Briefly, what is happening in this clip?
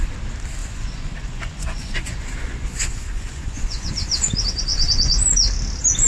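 A songbird singing.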